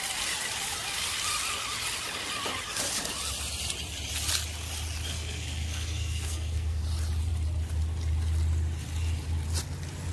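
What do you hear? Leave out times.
Radio-controlled crawler truck driving, its electric motor and gears whining and changing pitch with the throttle.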